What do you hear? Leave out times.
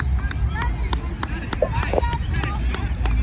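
Distant shouts and chatter from young players and sideline spectators at an outdoor football match, over a steady low rumble, with scattered short clicks.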